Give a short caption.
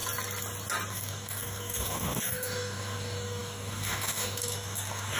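Numatic Henry vacuum cleaner running with a steady hum, as ash and grit rattle up its metal wand and the wand's nozzle clicks and scrapes against a sheet-metal ash tray in irregular bursts.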